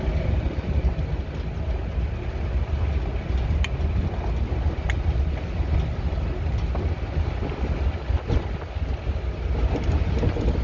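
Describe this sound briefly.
Steady low rumble of a vehicle's engine and running gear on the move, with a few faint clicks and rattles.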